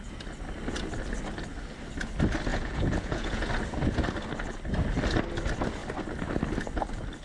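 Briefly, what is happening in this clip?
Santa Cruz V10 downhill mountain bike ridden fast down a dirt trail: a steady rush of wind on the microphone and tyre noise, with frequent knocks and rattles from the bike.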